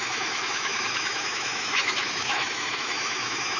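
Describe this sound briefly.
Grinding wheel in a homemade lathe jig grinding the weld-rebuilt lobe of an Isuzu 4JJ diesel camshaft back to shape.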